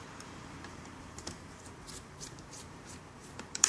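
Light clicks and handling of a screwdriver against the plastic underside of a netbook, with a sharper click near the end as the screwdriver bit meets a case screw.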